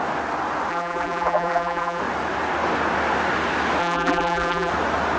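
Distant freight train with GE diesel locomotives approaching: a steady rumble and hiss that slowly grows louder. A brief double chirp comes about one and a half seconds in.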